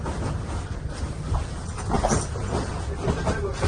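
Bedding rustling in short bursts as a duvet is spread and smoothed flat on a bed, over a steady low rumble.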